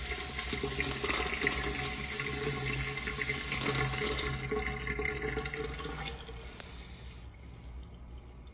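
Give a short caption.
Porcelain stall urinal flushing.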